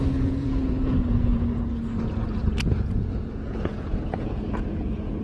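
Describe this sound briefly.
Motorboat engine running steadily as it passes.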